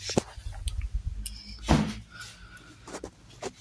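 Handling noise from a phone being moved about: a string of clicks and knocks over a low rumble, with a louder thump about two seconds in.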